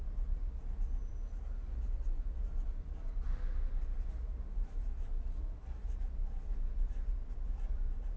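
Felt-tip pen writing on paper: faint, short scratching strokes as a word is written out letter by letter, over a steady low hum.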